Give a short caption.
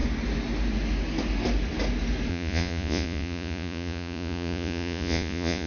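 Passenger train passing close by.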